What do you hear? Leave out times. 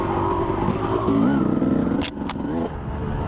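Yamaha YZ250 two-stroke dirt bike engine ridden hard, its pitch climbing and dropping again and again with the throttle and gear changes.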